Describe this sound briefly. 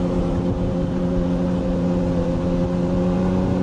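Small fishing boat's motor running steadily under way.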